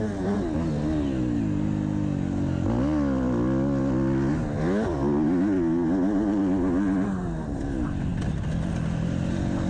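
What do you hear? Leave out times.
Off-road motocross bike engine heard from on board, revving up and down over and over as the rider accelerates, shifts and rolls off into corners.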